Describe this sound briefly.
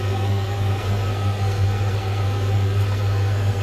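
A steady low electric hum from kitchen equipment, over a pan of bamboo-shoot and pork-belly stew simmering on the stove and being stirred with a spatula.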